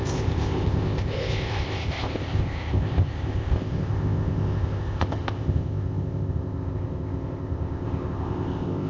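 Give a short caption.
Kubota utility vehicle's engine running with road noise from the gravel road.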